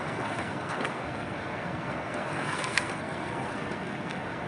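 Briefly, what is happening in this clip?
Steady rush of a fast-flowing, muddy river, with small splashes as a person wades and gropes in the shallows.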